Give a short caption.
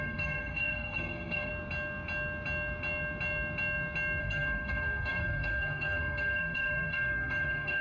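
Train rumbling past and fading.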